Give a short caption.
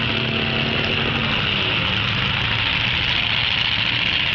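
Several demolition derby car engines running at once, a loud steady din of overlapping engine notes.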